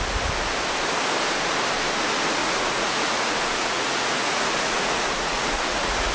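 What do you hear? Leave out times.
Mountain river rushing through a narrow rock gorge, a steady, even roar of water.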